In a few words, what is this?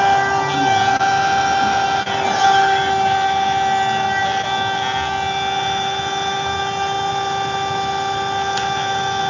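blower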